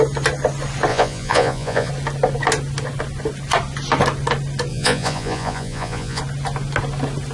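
Irregular light clicks and taps, one to three a second, from hands working on the front cover and controls of an Eaton Series NRX air circuit breaker, over a steady low hum.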